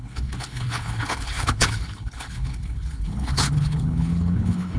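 Sheets of nori seaweed being crisped and handled, giving dry crackles and crinkles with a few sharp clicks.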